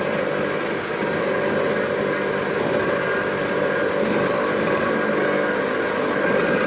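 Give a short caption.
Stainless-steel colloid mill running steadily, its motor and grinding rotor milling peanuts fed from the hopper into paste.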